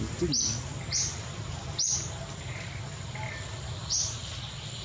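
A bird giving short, sharp falling chirps, four times over a few seconds, the third the loudest. A faint steady high whine runs underneath.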